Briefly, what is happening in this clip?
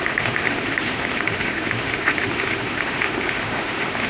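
Seasoned chicken wings frying in hot oil in a skillet: a steady sizzle full of small crackles and pops, with a faint steady hum underneath.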